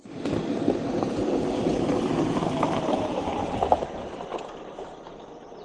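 A motor vehicle driving up slowly on a forest track: engine and tyre noise that starts suddenly just after the start and dies down after about four seconds as it draws to a stop.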